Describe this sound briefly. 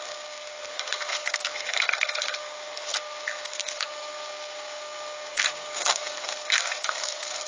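Steel parts of a Pexto pipe wrench clicking, clinking and scraping in short bursts as they are handled and fitted together, with sharp knocks of metal on the wooden bench.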